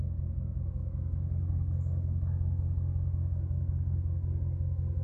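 A 2011 Ram 1500's 5.7-litre V8 idling steadily through a muffler-delete exhaust, the mufflers cut out. The exhaust note is loud and low and stays even, with no revving.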